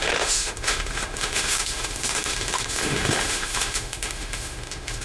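Crinkly trading-card packaging crackling and rustling as it is handled, with two sharper crackles, one just after the start and one just past three seconds in.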